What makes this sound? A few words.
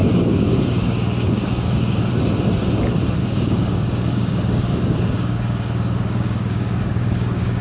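RC helicopter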